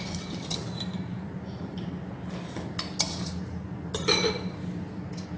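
Metal spoons clinking and scraping against a ceramic soup bowl and a glass dessert goblet while eating: a handful of light, scattered clinks, some with a short ring.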